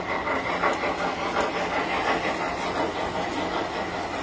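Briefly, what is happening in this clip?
Tinplate model electric trains running on the layout's track: a steady mechanical whir with a constant low hum and wheel clatter.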